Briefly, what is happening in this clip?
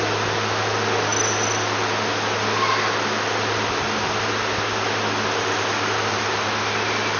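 Steady room noise: an even hiss over a constant low hum, like a fan or air-conditioning unit running.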